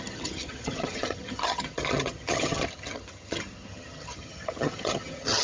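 Clicks, knocks and scrapes of objects being handled inside a car, clustered about a half to two and a half seconds in with the sharpest knock near the middle of that run, and a few more near the end.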